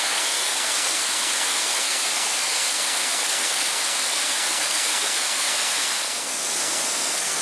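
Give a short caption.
Small waterfalls pouring over rock ledges: a loud, steady rush of falling water.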